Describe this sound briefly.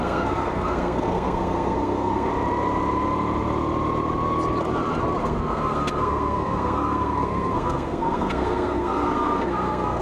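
Go-kart engine running on track as heard from the driver's seat, its pitch rising and falling again and again as the kart speeds up and slows for corners.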